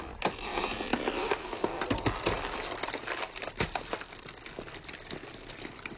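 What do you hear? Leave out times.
A car tyre rolls onto a plastic carton of raw eggs, giving a long run of crackling and sharp cracks as the plastic crumples and the shells break.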